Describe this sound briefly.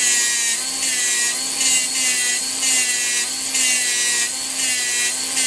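Angle grinder grinding steel bolt ends down flush with an aluminium bell housing's mating surface, its whine dipping in pitch in an even rhythm as it bites under load.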